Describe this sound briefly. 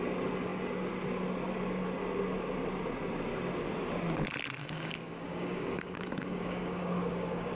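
Personal watercraft engine running steadily at high revs to power a flyboard, under a hiss of water spray.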